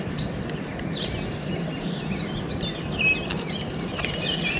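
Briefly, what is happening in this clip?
Songbirds chirping and singing in short repeated calls and trills over a steady background noise.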